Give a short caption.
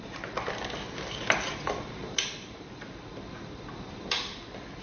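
Plastic sun–earth–moon tellurion model being turned by hand, its parts giving a few scattered sharp clicks and knocks.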